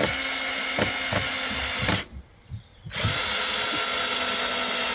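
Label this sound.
cordless drill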